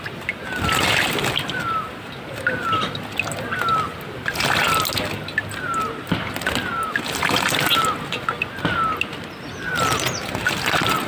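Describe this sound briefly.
House sparrow bathing in a bucket of water.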